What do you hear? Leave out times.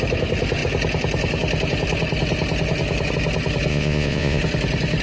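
An engine running steadily at idle with a fast, even pulse.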